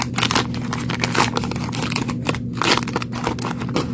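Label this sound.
wax pack wrapper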